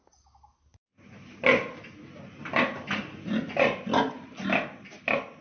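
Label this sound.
pig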